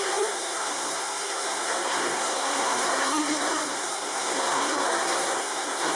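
Tricopter's three electric motors and propellers whirring, the pitch wavering up and down with throttle as it flies low. About five and a half seconds in it comes down hard on the floor and the motors spool down, the sound dropping away sharply.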